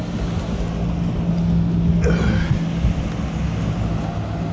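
Boat's outboard motor running steadily at low speed, a constant low hum, with wind on the microphone. A brief high-pitched squeak sounds about halfway through.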